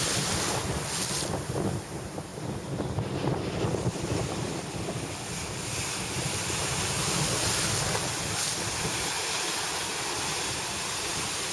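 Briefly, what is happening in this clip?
Small surf washing and breaking in shallow water, with heavy wind buffeting the microphone.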